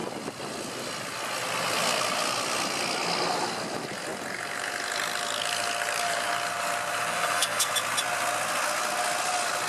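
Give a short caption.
Engines of vintage and modern John Deere tractors running as they drive past one after another, the sound swelling and fading with each pass.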